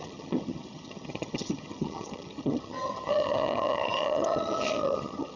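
A rooster crows once, starting about three seconds in: a single drawn-out crow of about two seconds that trails off at the end. A few brief clicks come before it.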